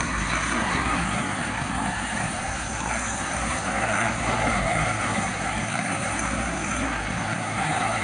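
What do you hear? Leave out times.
AirCar eVTOL prototype's eight electric motors and propellers running steadily as it hovers: a hum of several pitches under a rush of air.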